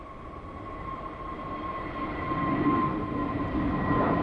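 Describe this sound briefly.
Jet engines of an easyJet Airbus A320-family airliner at take-off thrust as it climbs out after lift-off.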